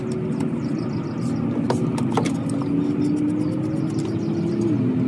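A steady engine hum from a running vehicle, its pitch sagging slowly and then dropping a step near the end, with scattered light clicks of hand tools being handled.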